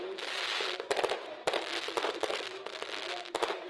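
Aerial fireworks going off: several sharp bangs over continuous crackling.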